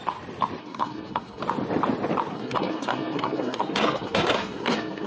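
Horse's hooves clip-clopping on the asphalt road at a steady pace, about three beats a second, as it pulls an Amish buggy. There is a rolling rumble from the buggy's steel-rimmed wheels, and a louder clatter a little past the middle as the buggy crosses the railroad tracks.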